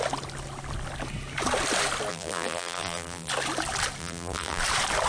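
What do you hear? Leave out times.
Hooked fish thrashing at the surface right beside the boat, splashing in several separate bursts that come and go.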